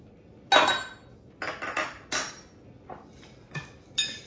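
A metal utensil tapping and clinking against a small glass dish and a glass measuring cup while garlic is scraped into a dressing: a series of sharp clinks with short rings, the loudest about a second in and another ringing clink near the end.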